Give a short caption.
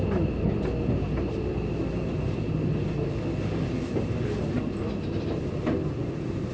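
Seibu Railway electric commuter train running.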